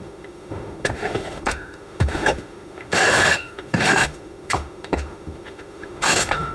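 Coghlan's folding steel survival shovel working in snow: a string of irregular short scrapes and chops, with light metallic clinks from the blade and hinge.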